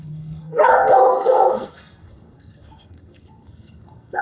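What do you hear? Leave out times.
Dogs barking in short bouts in a shelter kennel.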